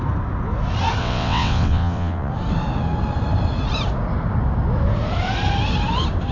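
FPV freestyle quadcopter's brushless motors (RCinPower GTS V2 2207 1860KV) whining over a rush of wind, the pitch gliding up and down again and again as the throttle is worked through the dives and climbs.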